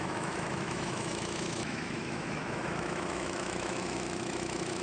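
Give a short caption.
Racing go-kart engines running at speed.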